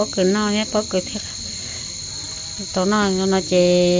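Steady high-pitched insect chorus that runs without a break, with a person talking over it in the first second and a half and again near the end.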